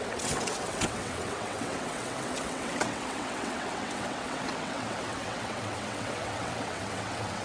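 A swollen, fast-flowing river rushing steadily. A few sharp clicks and knocks come in the first second and once about three seconds in.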